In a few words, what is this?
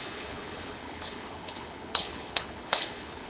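wok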